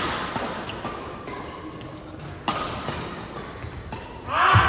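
Badminton racket strikes on a shuttlecock during a rally: two sharp, loud hits about two and a half seconds apart, with lighter taps and footsteps on the court mat between them. Near the end comes the loudest sound, a short squeal that bends in pitch.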